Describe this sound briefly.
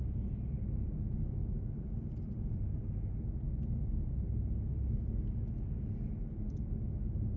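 A car driving steadily along a road, its engine and tyres making a continuous low rumble.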